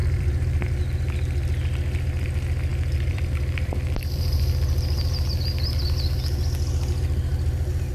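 Steady low engine rumble from a tracked fire-service vehicle idling close by. A single sharp click comes about four seconds in, and a bird twitters briefly just after it.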